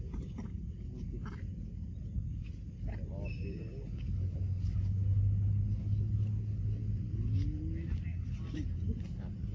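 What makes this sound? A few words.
engine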